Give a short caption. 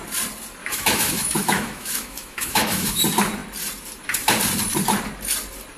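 Richpeace surgical mask production line running.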